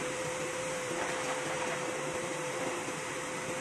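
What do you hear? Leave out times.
Electric pet-grooming machine running steadily, air rushing through its corrugated hose as the hose end is worked through a cat's coat to pull out loose undercoat, with a steady mid-pitched motor whine.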